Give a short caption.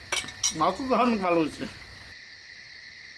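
Steady high trill of night insects such as crickets.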